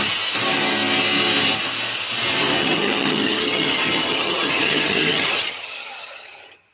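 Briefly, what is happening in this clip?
A power tool running steadily as it cuts through material.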